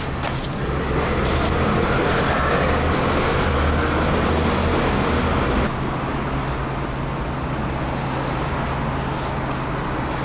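Street traffic noise over a steady low hum: a vehicle passing swells up and fades in the first half, and the louder passage drops away suddenly about six seconds in.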